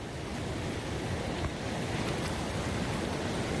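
Steady rush of fast river water through rapids, an even noise with no breaks.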